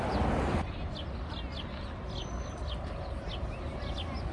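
A small bird chirping over and over: short, high, falling chirps about twice a second, over a low steady rumble. A broad rushing noise, like a passing vehicle, cuts off abruptly about half a second in.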